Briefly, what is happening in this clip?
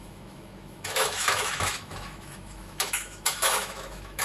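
Scattered light clicks, taps and rustling from hands handling tester leads and the LED backlight strips of an opened TV panel, coming in clusters with pauses between them. A faint steady hum runs underneath.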